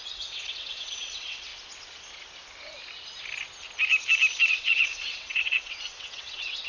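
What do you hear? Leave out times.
Outdoor woodland ambience: birds calling and chirping in short repeated notes and trills, with louder bursts of calling a few times.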